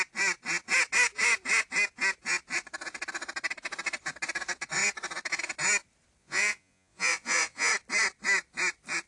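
Mouth-blown mallard duck call, the cheaper beginner's model, sounding a string of quick hen-mallard quacks, then a fast chatter from about two and a half to five and a half seconds in, and after a short gap a single quack and another string of quacks.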